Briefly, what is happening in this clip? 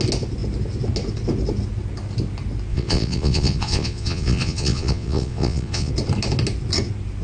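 Tip of a pair of metal tweezers scraping and picking at a printed circuit board: faint, irregular scratches and small ticks.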